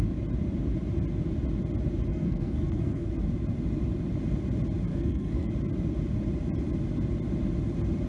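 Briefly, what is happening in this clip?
Jet airliner's engines at take-off thrust, heard from inside the cabin as a loud, steady, low rumble through the take-off roll.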